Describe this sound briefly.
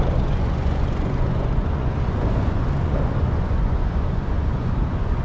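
Steady low rumble of road traffic passing on the elevated highway overhead and the street alongside.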